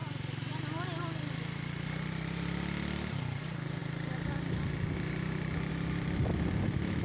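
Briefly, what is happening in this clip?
A motorcycle engine running steadily under a loud rushing noise, its low note drifting slightly in pitch.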